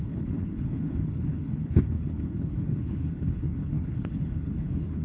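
Steady low rumble inside the cabin of a Boeing 737 climbing out after takeoff: its jet engines at climb power and the rush of air past the fuselage.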